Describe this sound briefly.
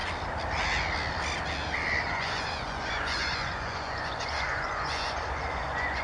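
A dense, unbroken chorus of many birds calling at once, a crowd of short overlapping calls.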